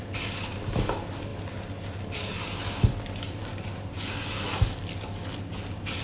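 A spatula folding thick carrot cake batter in a mixing bowl: soft squelching and scraping, with three short knocks.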